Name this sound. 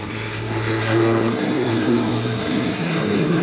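vehicle engine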